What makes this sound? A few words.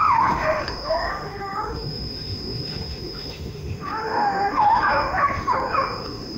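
dog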